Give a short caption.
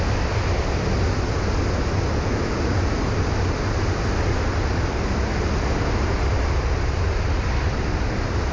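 Steady rush of airflow over a camera mounted outside a single-engine light plane in flight, with the drone of its engine and propeller underneath.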